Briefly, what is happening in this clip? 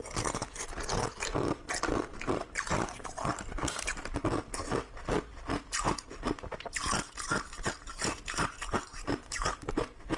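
Hard clear ice cubes being bitten and crunched between the teeth close to a clip-on microphone: a dense, continuous run of sharp crunches.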